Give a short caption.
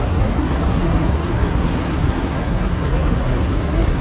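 Ocean surf breaking on a rocky shoreline: a steady, unbroken wash of waves.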